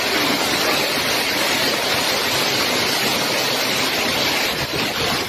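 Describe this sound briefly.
Storm wind and heavy rain, a steady rushing noise, with gusts buffeting the phone's microphone.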